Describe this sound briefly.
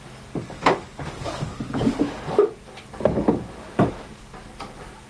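Indistinct talking in short, scattered bursts over a faint steady hum.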